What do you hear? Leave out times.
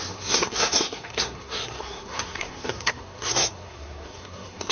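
Close-up eating sounds: a run of loud slurps and sucking bites as spicy skewered fish cakes and fish balls are eaten off bamboo sticks.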